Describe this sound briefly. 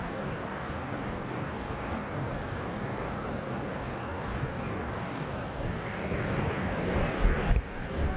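Steady rush of a waterfall and its white water pouring into a rock pool.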